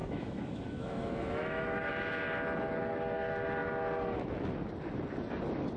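Steam whistle of Virginia & Truckee No. 29, a 2-8-0 steam locomotive, sounding one long blast of several notes at once, starting about half a second in and lasting about three and a half seconds. Wind buffets the microphone throughout.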